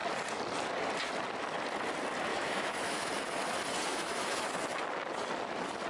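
Steady rush of air and road noise picked up by a camera mounted on a racing bicycle at speed.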